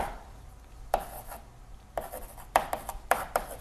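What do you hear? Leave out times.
Chalk writing on a blackboard: a run of irregular taps and short scratchy strokes as symbols are written.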